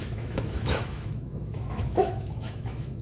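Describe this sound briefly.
A Dalmatian giving short cries at a rolling noise-making toy ball, mixed with the ball's own noises.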